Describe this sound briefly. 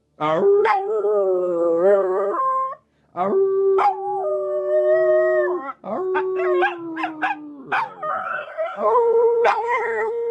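Small dog howling.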